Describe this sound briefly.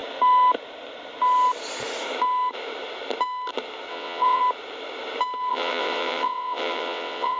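Shortwave reception from a small portable radio's speaker.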